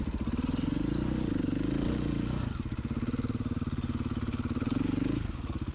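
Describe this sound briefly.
KTM 450 dirt bike's single-cylinder four-stroke engine running under way.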